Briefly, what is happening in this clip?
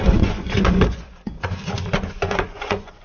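Clicks, rattles and knocks of a water pump being taken apart by hand with a screwdriver: the plastic housing, small metal parts and the aluminium electric motor clatter against a wooden workbench.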